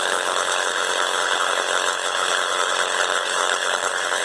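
Homemade vibrating seeder running with a steady buzz, its vibration shaking a plastic half-pipe trough so carrot seeds trickle out at a controlled pace.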